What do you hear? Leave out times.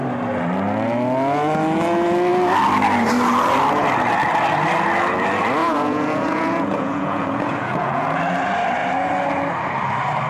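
Drift cars sliding through a corner, their engines revving up and down again and again, with tyres squealing and skidding throughout.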